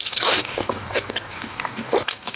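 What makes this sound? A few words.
eating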